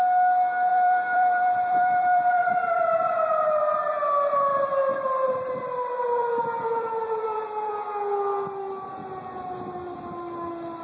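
Outdoor warning siren holding a steady tone for a couple of seconds, then winding down, its pitch falling slowly and evenly as it fades toward the end.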